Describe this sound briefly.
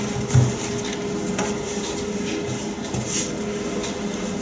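Hands kneading and pressing a ball of cookie dough on a floured wooden worktop.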